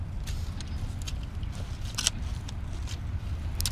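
A steady low rumble, like a vehicle engine running nearby, with a few light scrapes and knocks of a digging bar working the soil of a pit wall.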